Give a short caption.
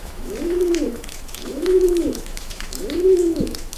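Pigeon cooing.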